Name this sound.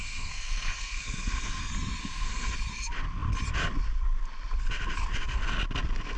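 spray can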